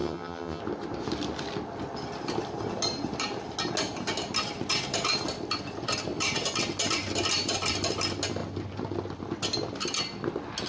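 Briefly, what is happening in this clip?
Wire whisk stirring and clinking against a stainless-steel saucepan, mixing raspberry Lamington dip powder into boiling water to make the dip sauce.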